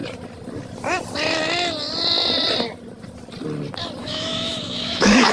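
Two dogs play-wrestling and vocalizing: long, wavering, high-pitched growl-whines, then a short, louder harsh burst near the end.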